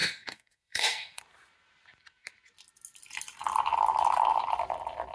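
A can of Leffe Ruby beer being opened: two short sharp cracks with a hiss, the first at the start and the second about a second in. From about three and a half seconds the beer is poured into a glass, a steady pour with fizzing foam that fades near the end.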